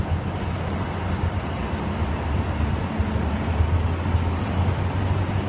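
Diesel engines of concrete pump trucks and ready-mix concrete trucks running steadily during a concrete pour: a constant low drone under an even hiss of site and street noise.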